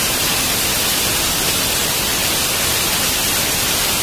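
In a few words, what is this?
hiss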